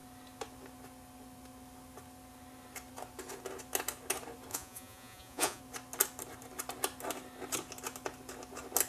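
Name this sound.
turntable mechanism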